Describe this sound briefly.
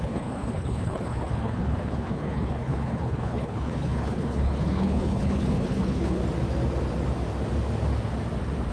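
Street traffic: a steady low rumble of cars passing on a city street.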